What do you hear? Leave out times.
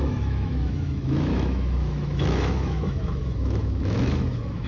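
An off-road vehicle's engine revving up and down repeatedly as it drives slowly over soft sand dunes, with several short knocks from the vehicle along the way.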